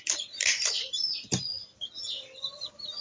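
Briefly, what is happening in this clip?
Fresh banana leaves being folded and fastened by hand, with several sharp clicks, some in pairs.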